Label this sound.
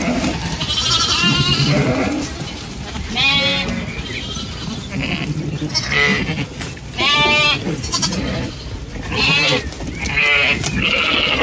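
sheep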